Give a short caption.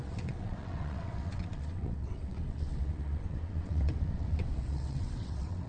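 Car driving along a road, heard from inside the cabin: a steady low rumble of engine and tyres, with a few light clicks.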